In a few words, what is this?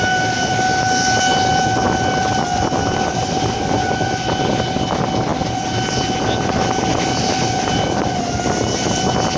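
steam whistle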